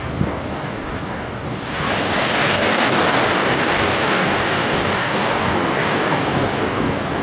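Water rushing and splashing along the hull of a large ship passing close by, with wind. It swells louder and hissier about two seconds in.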